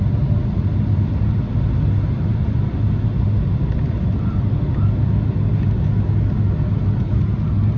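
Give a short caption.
Steady cabin noise inside an Embraer 175 airliner on approach: the low roar of its GE CF34 turbofans and the airflow, with a faint whine that wavers slightly in pitch for a while.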